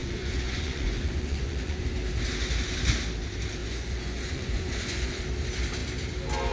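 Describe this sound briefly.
Freight train running past with a steady low rumble and some wheel clatter.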